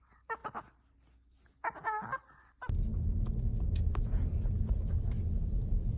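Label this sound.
car interior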